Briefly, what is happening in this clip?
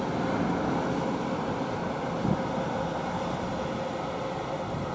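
Airbus A320's twin turbofan engines at takeoff thrust as the airliner rolls, lifts off and climbs away.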